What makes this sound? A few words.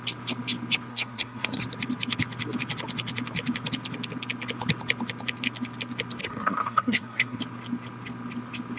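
paintbrush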